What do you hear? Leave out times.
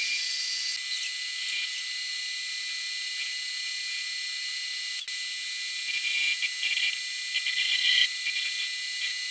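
Metal lathe turning a flathead Ford flywheel while the tool takes a facing cut across it: a steady high-pitched whine and hiss.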